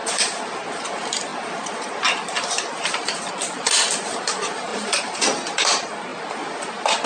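Scattered sharp plastic clicks and taps as a beaded blind chain and a small plastic stopper are fitted onto a white plastic smart blind motor unit. The loudest clicks come about four and six seconds in.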